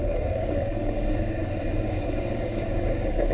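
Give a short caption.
ATV engine running under way on a rough trail, revving up early and easing off, with a few sharp knocks from bumps.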